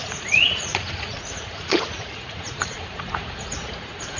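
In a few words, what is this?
rustling leaves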